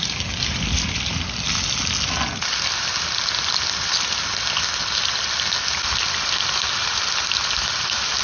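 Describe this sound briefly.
Lamb steaks sizzling in a frying pan over a campfire: a steady hiss with small crackles.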